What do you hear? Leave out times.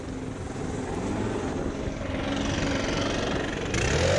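Small gas engines running.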